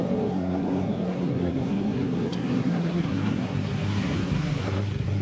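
Yamaha Lexi scooter's single-cylinder four-stroke engine running steadily at idle, its pitch wavering slightly, after a repair of the wiring terminal for its error code 12.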